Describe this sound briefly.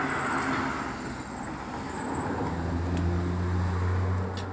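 A motor vehicle passing by.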